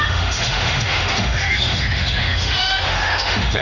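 Basketball broadcast sound: a basketball dribbling on a hardwood court, with short sneaker squeaks, over steady arena crowd noise.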